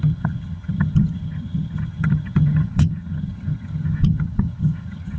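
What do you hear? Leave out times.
Irregular knocks and clunks on a small aluminum fishing boat as the anglers move about and handle gear, over a steady low rumble of water and wind around the hull.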